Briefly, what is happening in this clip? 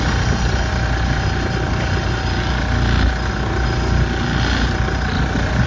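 A small sailboat's outboard motor running steadily as the boat motors along.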